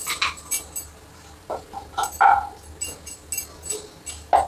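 Whole spices (bay leaves, cardamom, cinnamon, peppercorns) sizzling in hot oil in a nonstick pan, with scattered small crackles and pops. A few short, louder sounds stand out, the loudest about halfway through and another near the end.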